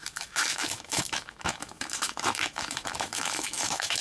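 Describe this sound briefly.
Foil wrapper of an Upper Deck Tim Hortons Team Canada hockey card pack crinkling and tearing as it is ripped open and peeled back from the cards, a dense run of crackles.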